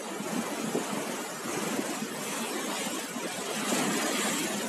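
Sea surf breaking and washing over coastal rocks: a steady rushing noise.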